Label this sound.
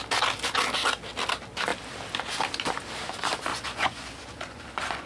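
plastic wrapper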